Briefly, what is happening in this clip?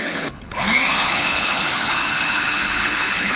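Makita DCL180 18V cordless stick vacuum running steadily with a high whine as it cleans.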